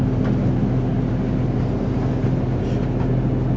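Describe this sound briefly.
Passenger train heard from inside the carriage: a steady low hum and rumble.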